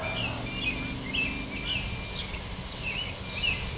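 A bird chirping in short rising notes, about two a second, over the faint low whir of the HBX Devastator 1/24 RC crawler's motor and gears as it creeps over rocks.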